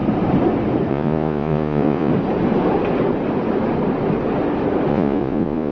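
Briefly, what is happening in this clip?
Electric multiple unit train running slowly alongside the platform as it draws into the station: the steady noise of steel wheels on rail.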